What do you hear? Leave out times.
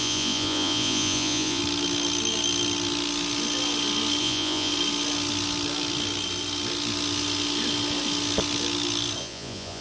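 Delta bench grinder running with a wire wheel, a steady motor whine with the scratchy brushing of a steel head bolt's threads held against the wheel. The wheel is cleaning rust and junk out of the threads so the bolt will torque properly.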